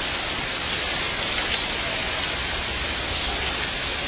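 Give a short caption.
Steady hissing noise, like rain or rushing water, with a few faint short high ticks or chirps scattered through it.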